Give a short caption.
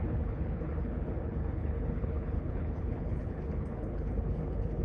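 Tour bus running at road speed, heard from inside the cabin: a steady low engine hum over road noise, with a few faint ticks and rattles.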